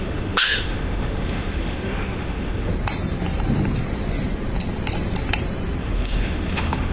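Scattered sharp clicks and clinks of conures' beaks tapping against a ceramic mug as they drink from it, over a steady background hiss.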